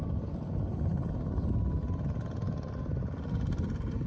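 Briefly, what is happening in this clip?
Kubota ZT155 Plus single-cylinder diesel engines of two-wheel tractors chugging steadily as they haul trailers of rice sacks, with a few sharp knocks along the way.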